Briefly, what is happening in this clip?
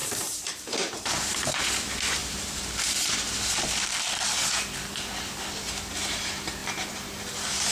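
Barber's scissors snipping.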